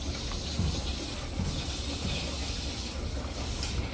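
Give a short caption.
Tap water running from a utility-sink faucet into a rubber rock-tumbler barrel of rocks and polish powder.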